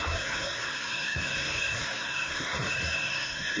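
Princess House 4-in-1 stick immersion blender running with a steady high motor whine, pushed up and down through boiled potatoes to mash them, with a few soft knocks along the way.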